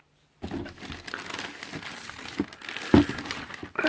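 Plastic packaging crinkling and rustling as items are handled and lifted out of a cardboard box, starting after a brief pause, with a soft knock about three seconds in and a louder crinkle near the end.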